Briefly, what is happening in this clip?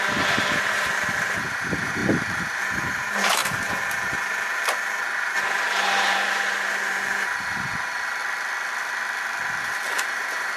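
Motor of a firewood saw-and-splitter machine running steadily with a constant hum, while wood knocks and cracks as pieces are cut, split and dropped.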